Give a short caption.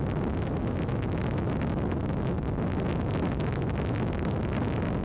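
Severe thunderstorm straight-line winds, gusting around 50 mph, blasting across the microphone: a loud, steady rushing roar, heaviest in the low end.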